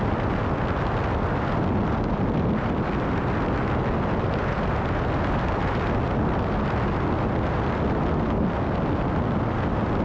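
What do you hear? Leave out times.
Steady rushing road and wind noise from a vehicle travelling at highway speed, unchanging throughout.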